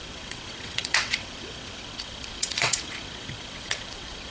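A few sharp plastic clicks from a floppy cube puzzle, spaced a second or more apart, as fingers pry at its centre cap to get at the tension screw.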